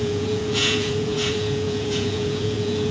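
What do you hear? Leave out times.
Inside a Waratah Series 2 electric train carriage while it runs: a steady rumble with one constant humming tone.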